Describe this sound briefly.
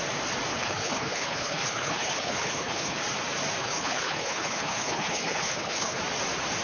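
Steady rushing of river water pouring over a weir, a constant even hiss.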